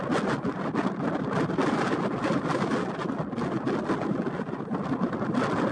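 Loud wind noise buffeting the camera microphone, rising and falling in gusts.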